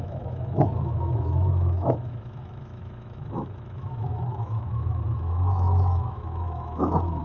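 Audio playback of a radio signal, which the uploader presents as a strange signal picked up by radio telescopes: a loud, steady low rumble with a faint wavering higher tone over it, broken by four sharp pops, about half a second in, a second later, near the middle and near the end.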